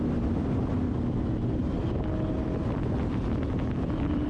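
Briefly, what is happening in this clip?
Motorcycle engines running, their pitch stepping up and down repeatedly with throttle and gear changes, under a steady rush of wind noise on the microphone.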